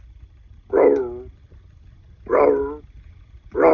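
B. Toys Woofer toy guitar in Howl mode playing recorded dog-howl notes as its fret buttons are pressed: three short howls, each sliding down in pitch, about a second and a half apart.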